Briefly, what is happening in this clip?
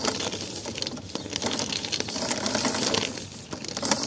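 Irregular rustling and scraping of a long black plastic irrigation hose being uncoiled and dragged over stony ground, in uneven bursts.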